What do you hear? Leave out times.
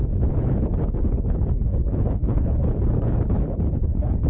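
Strong wind buffeting the microphone in a loud, steady rumble.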